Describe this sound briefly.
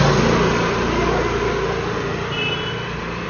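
Street traffic, with a motor vehicle passing close by.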